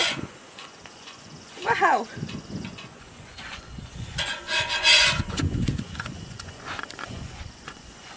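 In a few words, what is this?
spatula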